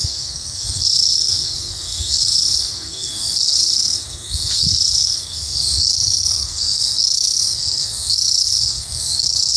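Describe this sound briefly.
Insect chorus.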